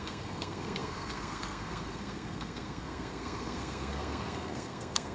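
Gusty wind buffeting the microphone, with faint, even ticking about three times a second and one sharp click about four and a half seconds in.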